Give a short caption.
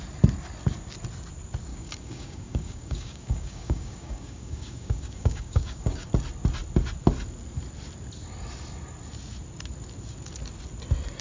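Paintbrush dabbing and working fiberglass resin into fiberglass cloth on a plywood boat deck.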